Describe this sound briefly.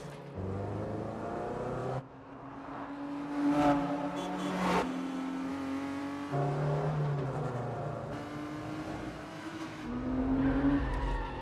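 Film car-chase sound: several car engines revving hard, rising and falling in pitch through gear changes, with tyres squealing.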